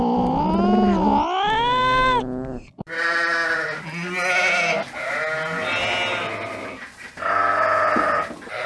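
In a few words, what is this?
farm animals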